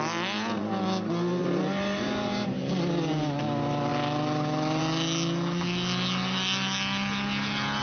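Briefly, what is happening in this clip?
Seat Ibiza rally car's engine revving hard as it passes and pulls away.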